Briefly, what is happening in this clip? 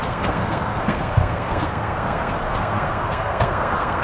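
Footsteps on wooden boardwalk planks: light, irregular knocks and clicks over a steady background noise.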